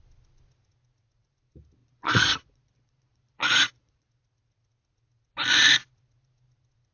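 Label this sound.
barn owl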